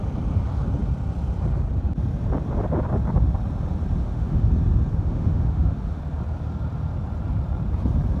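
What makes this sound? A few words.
motorcycle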